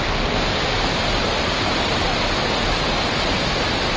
Zhonggua River, Puli Township 桃米里 - Stream
Stream sound
Binaural recordings
Sony PCM D100+ Soundman OKM II